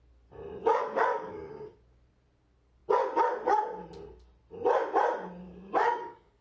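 Dog barking in four bouts, each a run of several sharp barks mixed with longer drawn-out vocal calls, with short quiet pauses between the bouts.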